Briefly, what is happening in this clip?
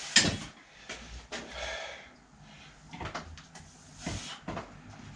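Metal tools and bicycle parts clinking and clanking in irregular knocks while a bike in a repair stand is worked on by hand.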